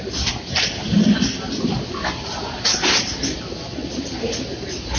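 Background hubbub at an airport security checkpoint: faint distant voices and a few sharp clacks, the loudest about three seconds in.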